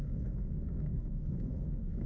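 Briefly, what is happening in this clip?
Steady low wind rumble buffeting the microphone of a bicycle-mounted action camera on a downhill road descent.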